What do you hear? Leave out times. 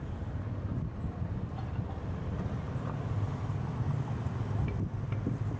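Street traffic.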